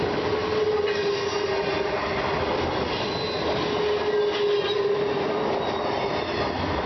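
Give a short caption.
Container freight train rolling past, a loud, continuous rumble of wagons with clickety-clack from the wheels. A squealing tone from the wheels swells and fades several times.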